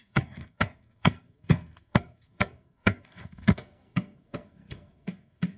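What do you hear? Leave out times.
A wooden pestle pounding dry crumbly lumps in an aluminium pot.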